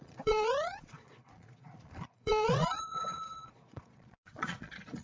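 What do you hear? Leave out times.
A small dog barking and growling in quick, irregular bursts at a clothes iron held toward it.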